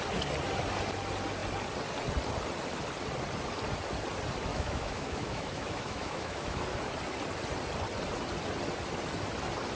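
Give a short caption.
River water rushing over and between rocks: a steady, even hiss of flowing water.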